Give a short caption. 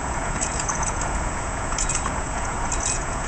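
Kittens batting at a feather wand toy and a hanging plastic cat ball with a bell inside: faint scattered taps, rustles and small rattles and jingles.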